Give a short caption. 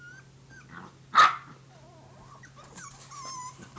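English bulldog making small high squeaky whines while playing.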